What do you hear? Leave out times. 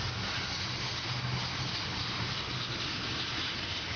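Double-stack intermodal freight train cars rolling past: steady noise of steel wheels on the rails with a constant low rumble underneath.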